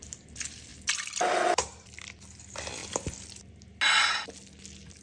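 Wet squelching of tender roast meat being pulled apart with a fork and tossed with metal tongs in a steel bowl, in a few louder bursts. There is a sharp click of the tongs against the bowl just before three seconds in.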